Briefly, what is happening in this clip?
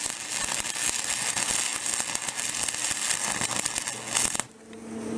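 Stick-welding arc from a Forney 235 AC/DC welder burning a 6011 electrode on steel.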